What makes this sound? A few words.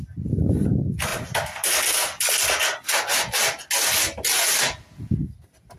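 roof sheet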